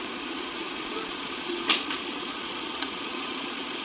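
Steady low background hiss, with one sharp click about two seconds in and a much fainter click about a second later.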